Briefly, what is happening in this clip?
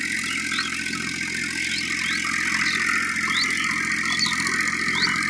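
Powertrac 439 Plus diesel tractor engine running steadily under load as it drives a 66-blade rotavator through the soil, growing louder as the tractor comes closer.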